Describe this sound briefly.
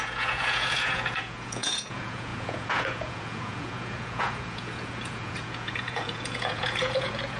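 Drink being made in a glass bottle.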